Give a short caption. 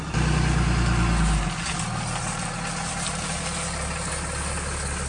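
Ram heavy-duty pickup truck's engine running as the truck is driven slowly forward.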